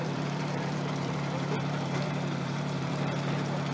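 Airfield fire crash tender's engine running steadily, a constant low hum.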